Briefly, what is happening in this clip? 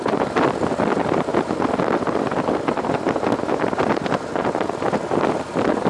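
Cruiser motorcycle riding at road speed: a steady engine drone mixed with wind rushing and fluttering over the microphone.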